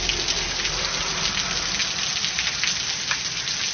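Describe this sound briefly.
Steady rain falling, an even hiss dense with the ticks of individual drops striking surfaces.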